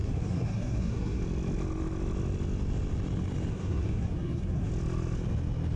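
Honda Tiger's single-cylinder four-stroke engine running through an aftermarket racing muffler while riding at a steady pace, its note rising a little about one and a half seconds in.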